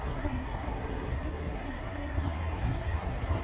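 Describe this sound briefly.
Freight cars of a Canadian Pacific train rolling past: a steady rumble of steel wheels on rail, with quick clicks of wheels over rail joints.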